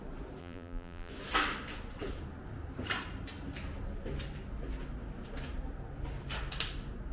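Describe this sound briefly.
Footsteps on stairs.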